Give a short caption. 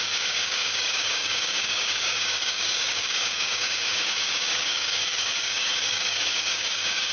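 Steady, unbroken hiss of an ESAB Hybrio hybrid laser-arc welding system running a girth weld on 36-inch X100 steel pipe, with no change in level throughout.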